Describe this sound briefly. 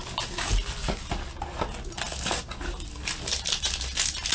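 Plastic shrink wrap being torn and crumpled off a sealed box of trading cards: irregular crinkling and crackling with a couple of sharp snaps.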